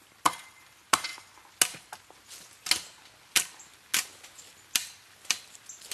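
A hand tool chopping into soil and roots: a steady run of about eleven sharp strikes, one every two-thirds of a second.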